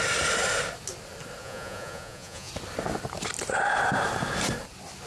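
Two soft, breathy noises like breaths through the nose, the first at the start and the second a few seconds later. Between them come a few faint paper taps and rustles as a model kit's paper instruction booklet is lifted out and opened.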